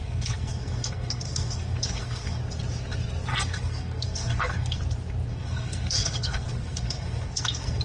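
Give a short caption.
Hands massaging a wet marinade into the skin of a raw whole chicken in a stainless-steel bowl: scattered soft wet squelches and smacks, over a steady low hum.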